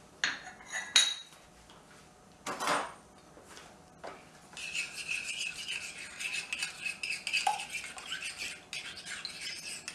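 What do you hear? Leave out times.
Metal spoon beating eggs and sugar in a glass bowl. A few separate clinks and knocks come first.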